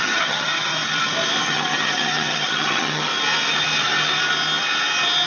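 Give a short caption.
Cordless circular saw running steadily while ripping a long cut through a sheet of plywood.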